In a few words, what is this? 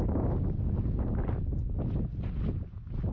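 footsteps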